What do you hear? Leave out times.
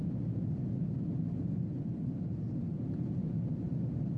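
Steady low cabin noise of a jet airliner in its climb after takeoff: engines and rushing airflow heard from a window seat inside the passenger cabin.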